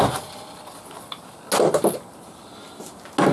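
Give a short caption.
Cordless drill boring into a wooden box.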